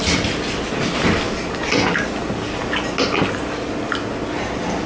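Soft eating sounds: a mouthful of spaghetti being chewed, with a few light clicks and taps as a metal fork twirls pasta against a ceramic plate.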